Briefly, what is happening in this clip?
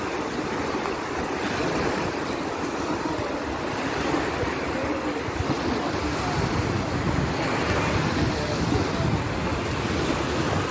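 Small sea waves breaking and washing in at the shoreline: a steady surf wash that gently rises and falls, with faint voices of bathers behind it.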